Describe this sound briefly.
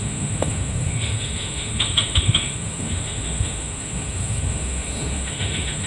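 Swamp wildlife: a steady high-pitched insect drone.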